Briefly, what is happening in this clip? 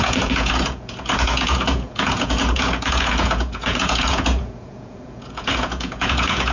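Typing on a computer keyboard.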